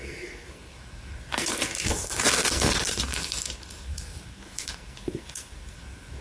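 Thin plastic bag crinkling around a CGC comic slab as it is handled and turned over, for about two seconds, followed by a few faint clicks.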